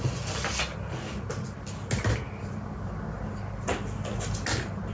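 Paper craft materials being handled: faint rustling, then three short knocks, the loudest a little past two seconds in and two lighter ones near the end.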